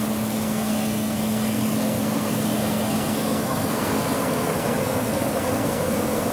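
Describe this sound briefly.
John Deere 9500 combine harvester's diesel engine and threshing machinery running steadily as it cuts wheat and moves past at close range, throwing out straw and chaff behind.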